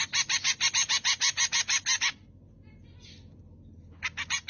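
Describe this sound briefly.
A young finch begging while it is hand-fed with a syringe.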